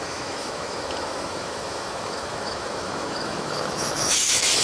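Aerosol can of wasp-killer spray hissing in a hard, loud jet, starting suddenly about four seconds in, after a few seconds of faint steady background.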